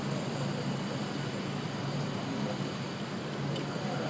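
Steady machine-shop background hum with a low, even drone.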